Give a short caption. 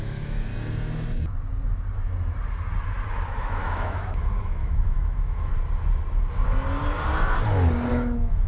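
2018 Audi RS4 Avant's 2.9-litre twin-turbo V6 exhaust under hard acceleration, its pitch rising and dropping several times.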